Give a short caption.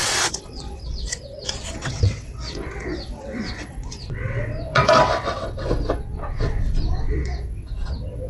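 Chicken curry sizzling and bubbling in a steel karahi, its gravy freshly thinned with water and stirred with a spatula.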